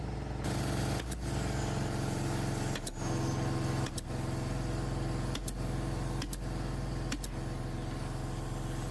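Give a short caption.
A machine or engine running steadily with a low hum, its tone shifting slightly at several abrupt breaks.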